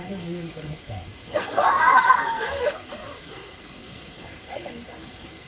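Insects chirring steadily in a high, even pulse, with faint voices murmuring underneath; about a second in, a voice rises louder for a little over a second.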